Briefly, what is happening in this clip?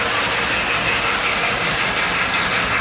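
Model trains running on a home layout's track: a steady whir of the locomotive motor and the rattle of wheels over the rails, unchanging throughout.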